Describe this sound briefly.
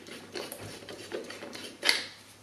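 LED candle bulb being unscrewed from a lamp's small Edison screw holder: a run of faint, irregular scrapes and ticks.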